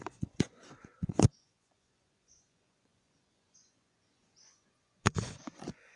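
A few sharp clicks and knocks in the first second and a half from a New Holland T6010 tractor's tilting steering column being released, swung and locked into place. The engine is off. Then a few faint high chirps, and a short clatter about five seconds in.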